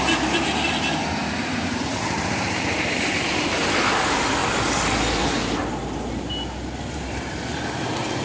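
Heavy vehicle engines of road-paving machinery and trucks running steadily, a continuous low rumble with traffic noise over it.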